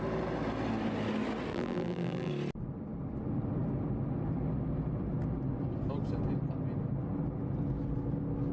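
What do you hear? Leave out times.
A motor vehicle's engine running steadily with road noise.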